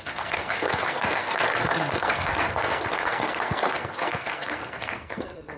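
Audience applauding: a dense patter of many hands clapping that thins out and fades away near the end.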